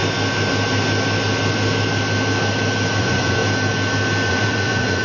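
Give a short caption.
Cabin noise beside the rear-mounted engine of a McDonnell Douglas MD-88: a steady low hum with a thin high whine on top, the engines at low thrust as the jet taxis slowly onto the runway.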